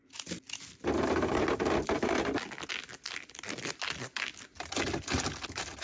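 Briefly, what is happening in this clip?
Snack packaging being handled: plastic wrappers crinkling and tearing, with many clicks, knocks and thunks of items and plastic containers being set down.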